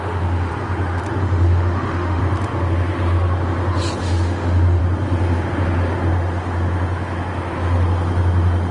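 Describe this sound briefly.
Train passing, a loud steady low rumble with rail noise.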